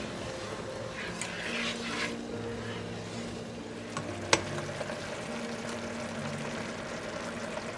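Cream sauce sizzling in a frying pan while a spatula stirs it, with one sharp tap a little past halfway.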